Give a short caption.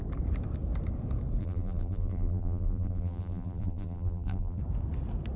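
Steady low outdoor rumble with many light, irregular clicks and ticks over it.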